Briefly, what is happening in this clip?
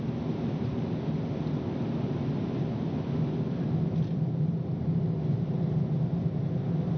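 Steady low rumble of cabin noise inside a Boeing 787-10 at cruise.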